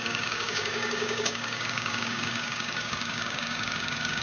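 Freezer compressor driven by a 12-volt DC motor, running steadily under power from a 12 V supply. Two sharp knocks, one at the start and one about one and a half seconds in.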